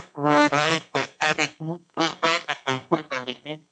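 A man's voice at the pulpit microphone, in short choppy bursts with dead-silent gaps between them.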